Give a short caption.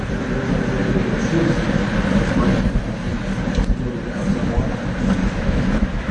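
Steady wind rush over a bike-mounted camera's microphone, with tyre and road noise from a pack of road racing bicycles riding at about 20 mph.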